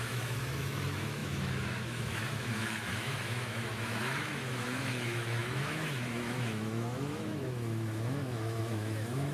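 Off-road trial crawler's engine revving hard under load as it climbs a rock step, the pitch swinging up and down in repeated quick blips through the second half.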